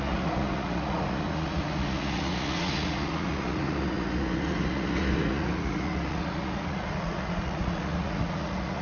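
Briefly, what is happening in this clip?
Cummins LTA-10G1 turbocharged inline-six diesel engine of a 200 kW generator set, running steadily at its governed 1,800 rpm with an even, constant hum.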